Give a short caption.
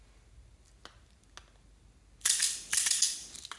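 Small round plastic container handled and its lid twisted and pulled open.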